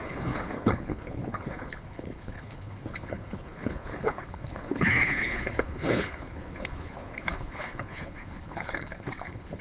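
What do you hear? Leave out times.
Water sloshing and splashing right beside a small boat's side, over a steady rush of wind and handling noise on the microphone, with scattered sharp clicks and knocks.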